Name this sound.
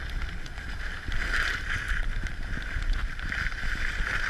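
skis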